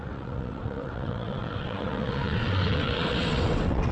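A distant engine's steady rushing noise that grows louder over the last two seconds.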